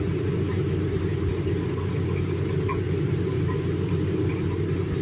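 Steady low background hum with no distinct event.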